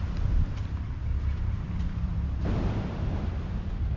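Wind buffeting the camera microphone outdoors, a steady low rumble under a rushing hiss. The background changes abruptly about two and a half seconds in, where the shot changes.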